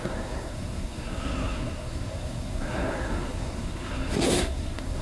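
A person sniffing once, sharply, about four seconds in, over a low steady background.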